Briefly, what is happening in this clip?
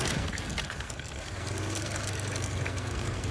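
Motor scooter ridden along the road.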